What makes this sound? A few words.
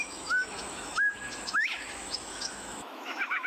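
bird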